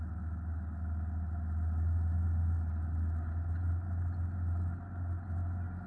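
Off-road vehicle engine running steadily at low speed on a muddy dirt trail, a deep drone that swells slightly about two seconds in.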